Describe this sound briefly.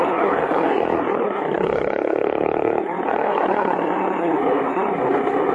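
Honda Monkey 125's single-cylinder engine running as the bike is ridden, its revs rising and falling slowly through the bends, with several brief dips in revs along the way.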